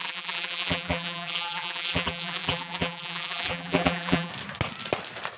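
Firecrackers hung beneath a paper hot-air balloon going off in the air: a rapid, irregular series of sharp pops over a steady crackling hiss.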